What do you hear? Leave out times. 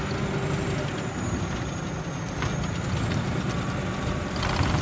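Nissan Diesel Space Arrow RA coach's inline-six turbo diesel, with torque-converter automatic, driving, heard from inside the coach.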